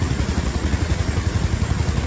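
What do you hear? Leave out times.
Tandem rotors of an MH-47G Chinook helicopter beating fast and steadily, loud and heavy in the low end.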